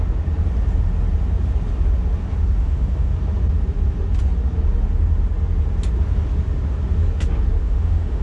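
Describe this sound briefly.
Twin MerCruiser 7.4 L big-block V8 inboard engines running at low speed in gear, a steady deep rumble. A few sharp clicks are scattered through it.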